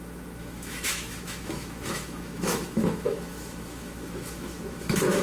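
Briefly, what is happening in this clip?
Hard containers and objects being picked up, moved and set down on a granite countertop.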